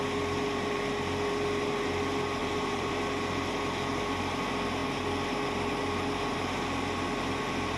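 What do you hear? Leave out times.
Somero S-15R laser screed running steadily as it levels concrete, its engine and hydraulics holding several steady tones that change pitch as the load shifts.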